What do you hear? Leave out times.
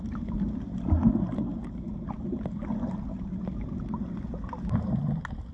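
Muffled underwater sound picked up by a camera held below the surface: water sloshing and gurgling around it, with a steady low hum and scattered faint clicks.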